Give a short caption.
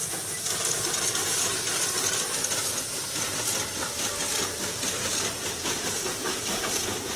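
Metre-gauge 020+020 Mallet steam locomotive working a train past.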